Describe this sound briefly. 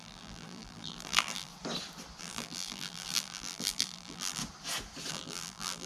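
Blue painter's tape being pulled off the roll, torn and pressed onto a fiberglass console: a string of faint crackles and rustles over a steady low hum.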